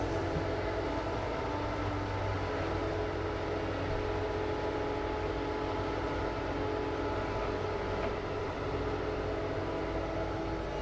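Doosan DX225LCA crawler excavator's diesel engine running steadily under working load as it digs and lifts a bucket of earth, a constant drone with several held tones.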